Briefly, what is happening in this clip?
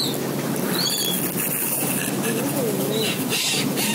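Birds calling.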